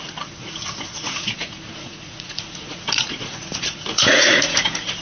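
Children quietly chewing pieces of raw coconut flesh, with faint mouth clicks and a louder crunch about four seconds in.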